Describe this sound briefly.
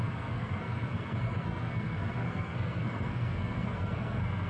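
Steady road and engine noise heard inside the cabin of a moving car: a constant low drone with tyre hiss and no sudden events.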